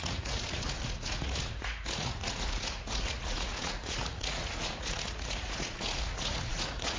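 Dancers' feet tapping and stamping on a stage floor in a quick, steady rhythm, about three steps a second, over a low rumble.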